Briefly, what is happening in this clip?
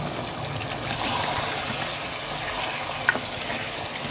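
Mutton, taro root and tomato curry sizzling in a pot as it is fried down and stirred with a metal spoon.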